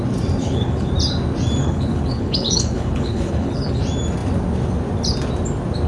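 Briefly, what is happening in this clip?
Hooded siskin × red siskin × canary tri-hybrid finch singing.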